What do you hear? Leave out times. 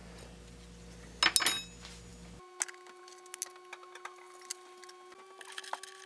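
Brass workpieces handled on a workbench.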